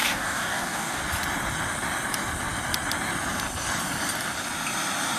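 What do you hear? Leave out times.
Backpacking canister stove burning with a steady hiss under a metal mug of cooking noodles.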